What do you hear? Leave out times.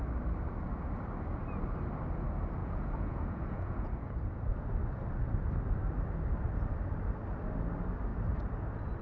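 Steady outdoor town ambience: an even low rumble and hiss, with no clear single event standing out.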